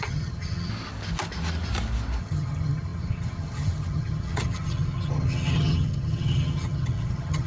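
Low rumble of a nearby motor vehicle's engine, growing louder about five and a half seconds in, with three sharp clicks and knocks as the intake tube is handled.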